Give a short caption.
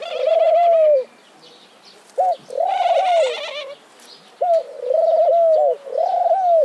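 Dove cooing.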